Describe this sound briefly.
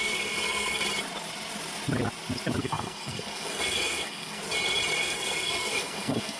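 Die grinder with a carbide porting burr cutting the aluminium port of an RB26 cylinder head, a steady high whine in two stretches with a few short clunks between them.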